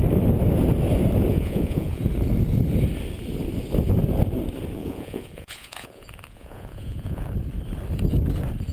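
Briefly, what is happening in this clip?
Snowboard sliding and scraping over packed snow.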